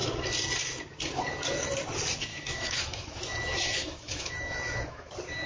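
Dry lidi sticks (palm-leaf midribs) rustling and clicking against each other and a concrete floor as a bundle is shuffled and laid out by hand, with a sharp knock just after the start. A short high beep or chirp repeats about once a second.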